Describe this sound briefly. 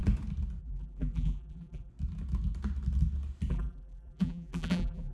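Typing on a computer keyboard: an irregular run of keystrokes.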